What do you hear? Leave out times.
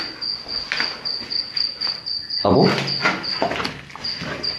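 A cricket chirping steadily in a high-pitched, pulsing trill.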